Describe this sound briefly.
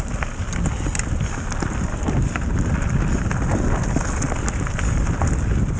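Mountain bike riding fast over a gravel road: a steady rumble of tyres on gravel, with the bike and its handlebar map board rattling over the stones and wind buffeting the microphone.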